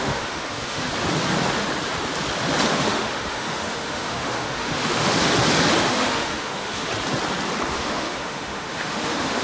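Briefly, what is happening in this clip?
Small Mediterranean waves breaking and washing up on a sandy shore.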